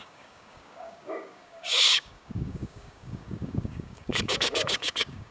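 A Chow Chow dog moving about on dry grass: a short loud puff of breath-like noise about halfway, low scuffs, then a quick run of about eight sharp rasps near the end.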